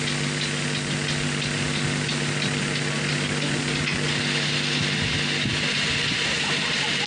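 Steady hum with several even tones from a standing Class 303 electric multiple unit, with a light ticking about three times a second. The sound cuts off abruptly near the end.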